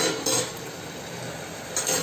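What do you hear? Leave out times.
Sharp metal clinks and clatters of a steel plate lid and spoon against a kadhai, about eight knocks spread irregularly.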